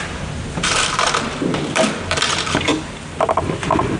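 Scattered light clicks and rustles of hair being handled and pinned up on a head.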